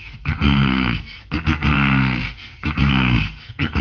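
Beatbox throat bass: a growling low tone made by drawing out a throat-clearing sound, held three times for about a second each.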